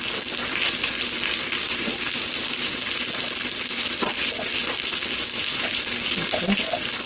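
Salmon fillet searing in hot oil in a cast-iron skillet: a steady sizzle with many small crackles and pops.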